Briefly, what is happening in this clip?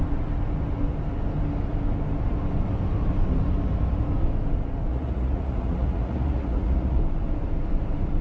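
Semi truck driving at highway speed, heard from inside the cab: a steady low engine drone with road and tyre noise.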